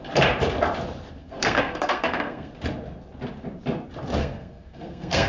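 Table football in play: a run of sharp, irregular knocks and clacks as the figures on the rods strike the ball and the rods bang against the table. The loudest knock comes near the end.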